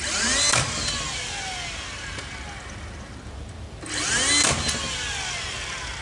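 Ridgid 18V cordless finish nailer fired twice into wood, about four seconds apart. Each time the motor spins its flywheel up with a rising whine, the solenoid engages the clutch and the nail is driven with a sharp crack, then the flywheel winds down with a falling whine.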